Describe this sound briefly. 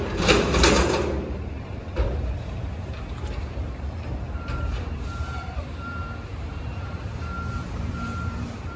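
Front-loader garbage truck emptying a dumpster overhead.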